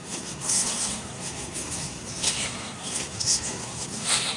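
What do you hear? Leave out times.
Gloved hands working coarsely shredded taro and rice flour in a glass bowl.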